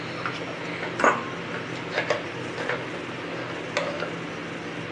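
A few scattered light clicks and knocks of a spoon against a stainless steel mixer jar as thick blended banana-cocoa mix is scraped and tipped out into a glass bowl, the loudest about a second in, over a steady low hum.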